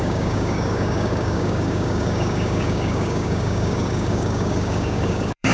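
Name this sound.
van engine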